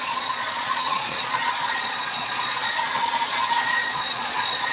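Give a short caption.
Handheld hair dryer running on its high setting: a steady rush of air with a motor whine, swelling and fading slightly as it is swept over the paper.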